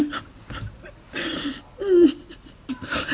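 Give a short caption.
A woman sobbing: sharp breathy gasps and short wailing cries that fall in pitch, coming again and again.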